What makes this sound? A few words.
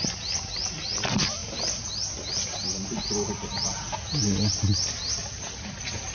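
chirping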